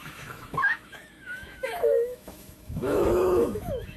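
A woman gagging and retching: a few short strained throat noises, then one longer, louder retch near the end.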